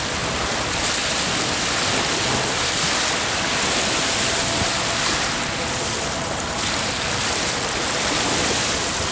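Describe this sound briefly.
Waves surging and washing over one another, a continuous loud rush of water, with wind gusting on the microphone at times.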